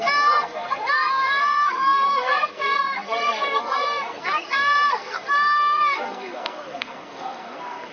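High-pitched spectator voices shouting long, drawn-out cheers at passing bicycle racers, one call after another for about six seconds, then dying down.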